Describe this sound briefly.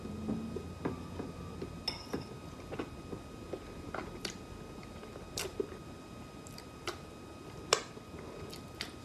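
Close-miked chewing of a crunchy round cracker eaten with soft banana.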